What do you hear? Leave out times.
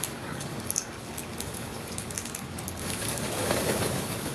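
House crows cawing: about ten single harsh caws, each short and falling in pitch, spaced irregularly, over a steady background hiss.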